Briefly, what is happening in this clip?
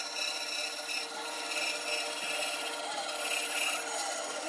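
Band saw running and cutting through a thick wooden beam along a curve, a steady machine hum under the rasp of the blade in the wood.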